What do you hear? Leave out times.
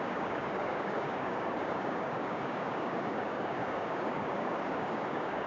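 Steady, even rushing of river water, loud and unbroken.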